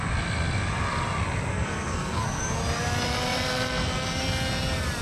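Small electric RC plane's motor and rear-mounted pusher propeller whining in flight. The whine grows louder about two and a half seconds in, then slides steadily down in pitch as the plane passes.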